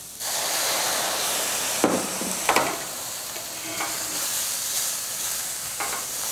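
A splash of water hitting a hot stainless steel sauté pan of onions and garlic, hissing and sizzling as it turns to steam: water sautéing in place of oil, cooling the pan so the garlic doesn't burn. The hiss starts suddenly just under half a second in and slowly eases, with a couple of sharp knocks a little later and a silicone spatula stirring near the end.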